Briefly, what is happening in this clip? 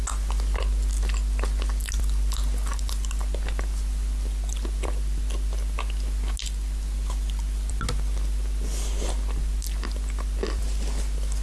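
Close-miked biting and chewing of soft, crumbly chunks of edible clay dipped in a clay cream: irregular crunches and wet mouth clicks over a steady low hum.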